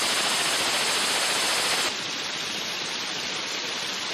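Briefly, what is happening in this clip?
Suppressed belt-fed light machine gun firing sustained full-auto, the shots running together into one continuous rattle, hard enough that the suppressor heats until it glows.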